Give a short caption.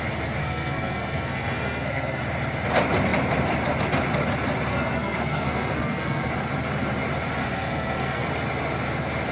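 ARPAL PTO-driven wood chipper and its John Deere tractor running steadily, with two bouts of loud crackling and splintering as branches are fed in and chipped.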